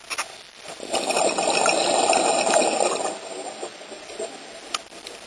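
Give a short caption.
Scuba regulator exhaust bubbles.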